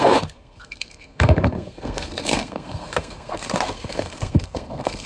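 Plastic shrink-wrap on a trading-card box being slit and torn off, crinkling and crackling. A short rustle at the start, then dense crinkling from about one and a half seconds in.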